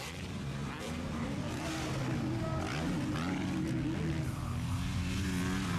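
Several motocross bikes racing, their engines revving hard. The overlapping engine notes rise and fall as riders throttle up and back off.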